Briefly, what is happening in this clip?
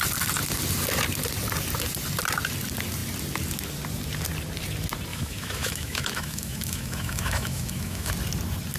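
Wood fire crackling and popping under mussels roasting in their shells on a bamboo grill.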